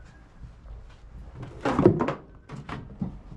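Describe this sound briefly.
Knocks and clatter of goods and boxes being handled at tables.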